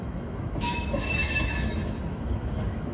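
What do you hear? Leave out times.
Humsafar Express passenger train running on the track.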